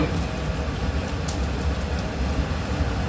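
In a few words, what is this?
kitchenware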